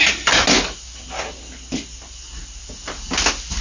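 Handling noises: two sharp knocks about half a second in, then a few softer clicks near the end, while a hair dryer's plug is being plugged in. The dryer itself is not yet running.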